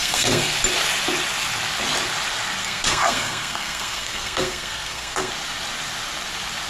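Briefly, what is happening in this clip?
Snake gourd and potato pieces sizzling steadily as they fry in a steel kadai, stirred with a metal spatula that clicks and scrapes against the pan at irregular moments.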